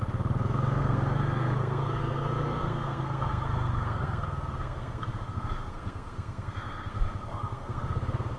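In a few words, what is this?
engine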